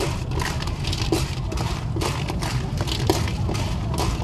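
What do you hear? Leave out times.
A metal ladle stirring and scraping shellfish in their shells around a metal wok.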